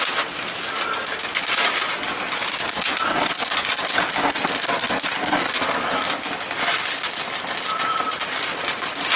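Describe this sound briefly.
A handful of birch bark burning, crackling steadily with a few louder sharp pops.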